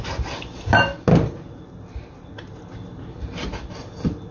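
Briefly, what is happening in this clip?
Kitchen utensils and dishware being handled: scattered knocks and scrapes.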